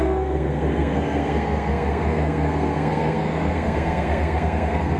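Diesel railcar train moving past at close range, its engine running with a steady low drone over the rumble of the cars on the rails.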